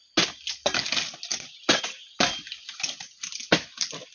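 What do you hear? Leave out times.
Repeated strikes of a dodos, a chisel blade on a long pole, chopping into oil palm frond bases, with cracking and rustling as the fronds split and fall.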